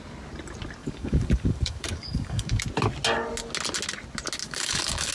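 Plastic protein-bar wrapper being handled and opened: scattered crinkles and clicks at first, turning into dense crackling about four and a half seconds in.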